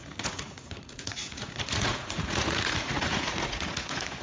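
Plastic snack bag of Stonefire naan crisps crinkling as it is handled, a dense crackle that is loudest about two to three seconds in.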